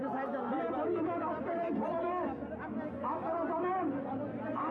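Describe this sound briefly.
Speech: people talking without pause, with other voices chattering around.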